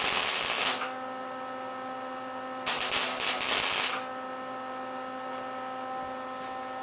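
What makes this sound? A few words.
welder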